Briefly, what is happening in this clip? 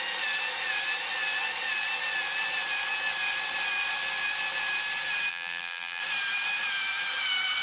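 Makita 3.6 V cordless pencil screwdriver's motor and gearbox whining steadily as it drives a long wood screw down through two stacked blocks of wood.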